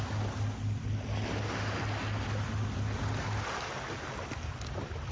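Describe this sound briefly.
Small waves washing in shallow sea water around a wading angler, with wind buffeting the microphone.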